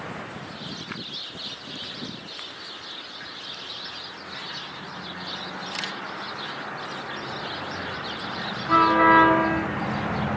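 NJ Transit train's air horn sounding one short chord blast about eight and a half seconds in, over the low hum of the approaching train.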